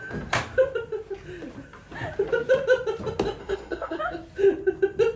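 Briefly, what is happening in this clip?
Rubber chicken squeeze toys squawking again and again in wavering, high-pitched squeals.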